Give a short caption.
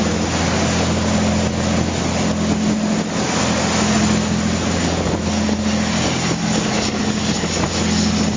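A boat's engine running steadily underway, a constant low hum, with wind buffeting the microphone.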